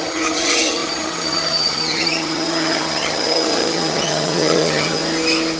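A motor running with a steady hum, and a few short bird chirps over it.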